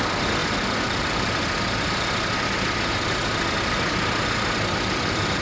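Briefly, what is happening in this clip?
Street traffic: a queue of cars idling at a level crossing.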